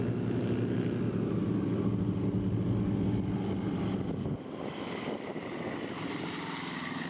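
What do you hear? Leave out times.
Zenair CH-701 floatplane's engine and propeller running with a steady drone as it flies low over the water.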